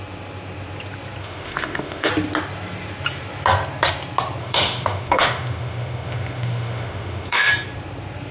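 Steel spoon stirring thick pickle masala in a stainless steel bowl, knocking and scraping against the bowl in a run of sharp clinks, then one louder clatter near the end.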